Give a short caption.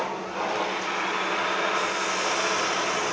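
Steady mechanical running noise with a constant low hum.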